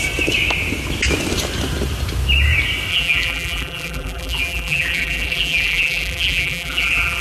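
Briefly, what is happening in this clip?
Songbirds singing in spring woodland: short high chirping phrases repeated again and again, with a low rumble underneath.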